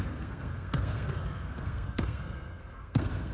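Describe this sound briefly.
A basketball bouncing on a gym floor during a shooting drill.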